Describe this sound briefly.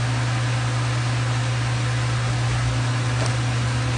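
Electric fan running: a steady low hum under an even hiss, unchanging throughout.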